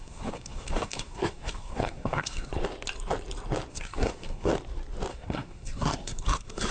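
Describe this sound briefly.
Close-miked crunching of powdery shaved ice dusted with matcha powder: a metal spoon scraping and digging into the frozen mound, and mouthfuls being chewed, in many irregular crisp crunches.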